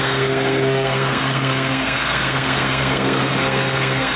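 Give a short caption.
CNC router cutting a black sheet on its vacuum table, the spindle running steadily with dust extraction drawing air. It gives an even hiss over a steady low hum and a few steady higher tones, without a break.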